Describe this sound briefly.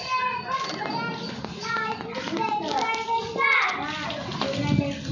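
Children's voices talking and calling out, high-pitched and continuous.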